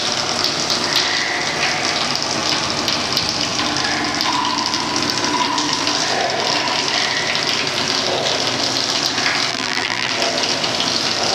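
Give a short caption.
Water poured from raised metal buckets, gushing and splashing steadily into metal buckets and a plastic box below.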